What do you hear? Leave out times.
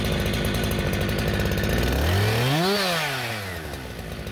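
Husqvarna 372XP two-stroke chainsaw engine running, revved up and back down with several short blips of the throttle.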